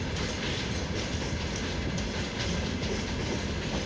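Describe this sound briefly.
Freight train of open gondola wagons rolling past at a steady pace, the wheels clattering continuously over the rail joints.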